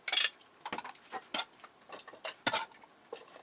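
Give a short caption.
Metal utensils clinking and scraping against a skillet and a metal muffin-top pan as cooked egg is lifted out and ground meat is spooned into the cups.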